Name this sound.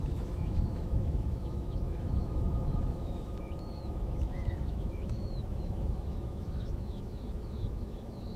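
geese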